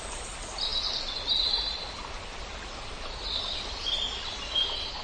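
Birds chirping in two short bouts over a steady background hiss.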